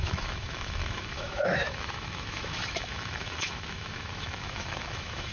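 Hands digging and scooping wet mud in shallow water: squelches and small splashes over a steady crackly hiss. There is a louder wet slap about one and a half seconds in and a sharp click near three and a half seconds in.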